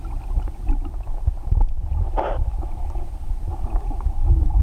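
Muffled low rumble of sea water moving around a camera held just under the surface, with one short rush of noise about halfway through.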